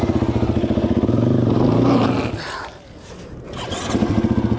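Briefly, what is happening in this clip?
2021 KTM 500 EXC-F's single-cylinder four-stroke engine revving under load on a steep dirt climb.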